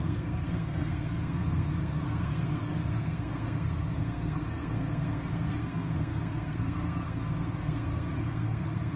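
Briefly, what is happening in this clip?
Recorded running sound of a Tokyo Metro Marunouchi Line train, a steady low rumble, played through the karaoke room's speakers.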